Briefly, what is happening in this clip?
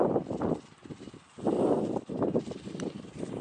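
Footsteps crunching on packed snow over a steady outdoor hiss.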